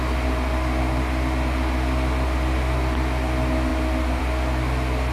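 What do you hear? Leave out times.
Steady low hum and hiss of background noise.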